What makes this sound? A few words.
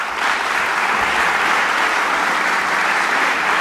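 applause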